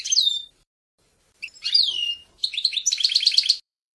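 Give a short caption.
European goldfinch singing: a run of short phrases of fast twittering trills and quick downward-slurred notes, each phrase broken off by a brief pause.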